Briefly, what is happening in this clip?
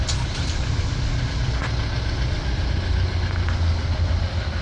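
Steady low rumble of congested road traffic: car and van engines idling and creeping along in a queue close by.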